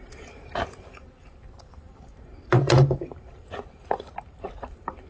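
Someone eating from a foil-lined freeze-dried meal pouch with a fork: quiet chewing and small clicks of the fork in the pouch, with a loud crackle of the pouch being handled about two and a half seconds in.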